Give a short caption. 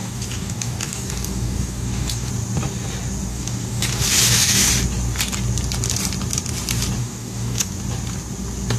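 Small clicks, taps and scrapes of fingers and a plastic pry tool on a MacBook Air's opened logic board and connectors, over a steady low hum.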